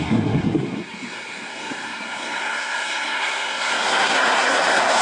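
Four-engine KC-135R Stratotanker's turbofan jet engines, a broad jet hiss with a steady high whine that grows much louder about four seconds in as the tanker passes along the runway. A low rumble ends about a second in.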